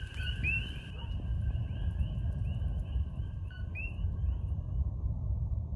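Several coquí frogs calling, their two-note "co-qui" calls repeating and overlapping, fading out about three and a half to four and a half seconds in. Under them runs a steady low rumble.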